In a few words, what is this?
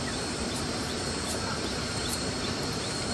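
chicken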